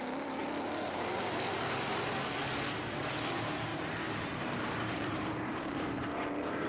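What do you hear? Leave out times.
A pack of V8 short-track race cars running at speed, several engines at once.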